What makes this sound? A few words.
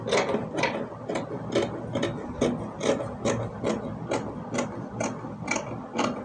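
scissors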